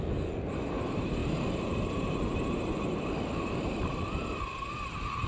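Wind rumbling on the microphone, over the steady high whine of a hovering camera drone's propellers, which wavers in pitch about four seconds in.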